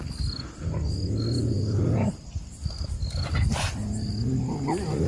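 A dog growling low, twice, each growl about a second and a half long and rising in pitch at its end.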